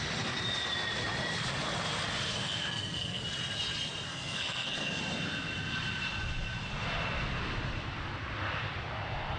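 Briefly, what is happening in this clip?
Bombardier Challenger 350 business jet coming in to land, its two turbofan engines growing steadily louder.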